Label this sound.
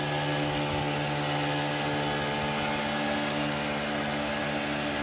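outboard motor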